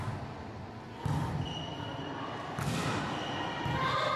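A volleyball being struck during a rally in a large gym hall: three sharp hits roughly a second and a half apart, each echoing in the hall. Players' voices call out near the end.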